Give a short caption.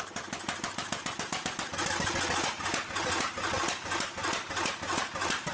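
Antique Bessemer single-cylinder vertical gas engine starting and running.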